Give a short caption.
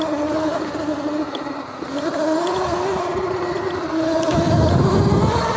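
Sur-Ron X electric dirt bike's motor and chain drive whining as it rides.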